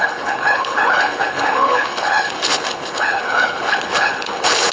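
A flock of Canada geese honking, many overlapping calls in the distance, with two sharp clicks near the end.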